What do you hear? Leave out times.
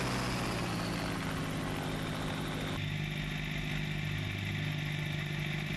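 Propeller engines of a light twin-engine aeroplane running.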